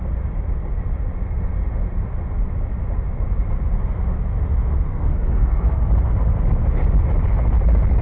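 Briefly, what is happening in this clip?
Railroad cars rolling past close by.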